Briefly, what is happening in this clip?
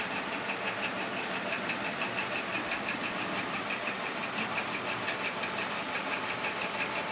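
A machine running steadily with a fast, even rattling pulse.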